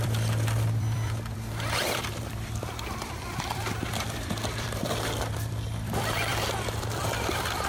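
Axial SCX10 II Deadbolt RC rock crawler's electric motor and geartrain whining steadily under load as it crawls up a steep rock face, with a fine buzzing, zipper-like rasp. There is a short burst of noise about two seconds in, and the whine stops near the end.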